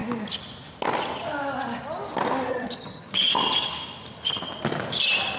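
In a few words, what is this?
tennis rally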